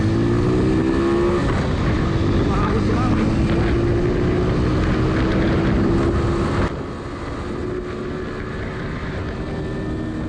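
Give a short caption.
Motorcycle engine accelerating from the rider's seat.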